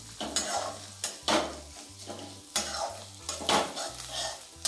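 Steel spatula scraping and stirring curry leaves, chillies and ground spices around a metal kadai, a scrape every half second or so, over the sizzle of the spices roasting in hot oil.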